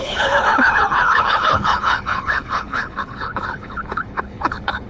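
A person laughing hard: a long, fast, high-pitched run of laughs that slows and breaks into separate short laughs near the end.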